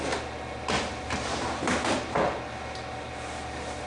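A tackle box of hooks being set back in place on a wooden shelf: a quick run of sharp knocks and clatters over about a second and a half.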